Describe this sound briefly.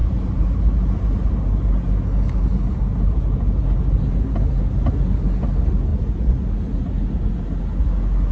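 Inside a semi-truck cab at highway speed: the diesel engine runs with a steady low drone under constant road and tyre noise on a wet road.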